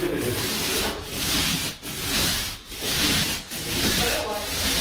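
Paint roller with an 11 mm microfibre nap rolling wet paint onto a wall: a steady rasping swish in back-and-forth strokes, with a short break at each change of direction, a little more than one stroke a second.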